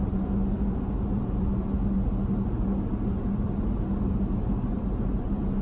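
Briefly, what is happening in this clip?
Wind noise from LFD Off Road roof-rack crossbars at 70 mph, heard inside the cabin of a Toyota 4Runner: a steady low hum over road and wind rumble, very consistent.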